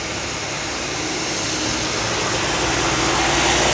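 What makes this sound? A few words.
vehicle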